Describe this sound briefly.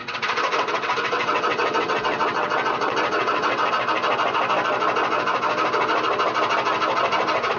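DeWalt scroll saw running at a slow speed, its thin puzzle blade cutting through a taped packet of marquetry veneer with a fast, even pulse of strokes.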